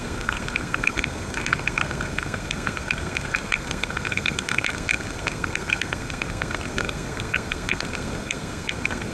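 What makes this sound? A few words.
rain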